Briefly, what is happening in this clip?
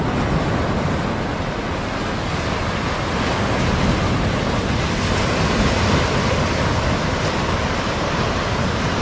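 Sea surf breaking and washing up a sandy beach in the rough monsoon season: a steady rush that swells and eases slowly.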